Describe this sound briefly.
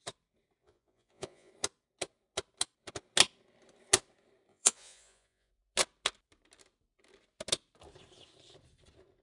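Small magnetic balls clicking together one at a time as they snap into place: sharp clicks at irregular spacing, some in quick runs, with faint handling noise between them.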